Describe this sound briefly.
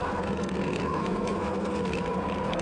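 Steady rushing wind and road noise on a bicycle-mounted camera while riding, with a constant hum underneath.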